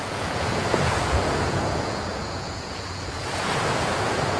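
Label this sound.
sea waves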